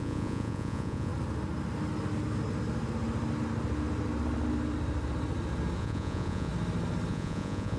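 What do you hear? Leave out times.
Norfolk Southern diesel-electric helper locomotives passing under power, their engines running with a steady low drone over the rumble of the train's wheels on the rails.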